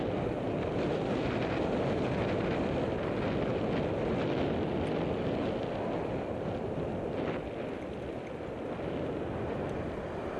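Steady wind rushing over the microphone of a camera on a moving bicycle, with road noise underneath and a few faint rattles; it starts abruptly after a brief break.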